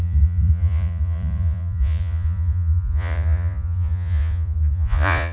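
A frightened woman breathing in short, ragged gasps, about four breaths with the loudest near the end, over a steady low rumble.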